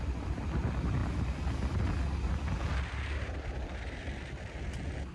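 Wind rushing over the microphone with a motor vehicle running underneath, the sound of riding along a road.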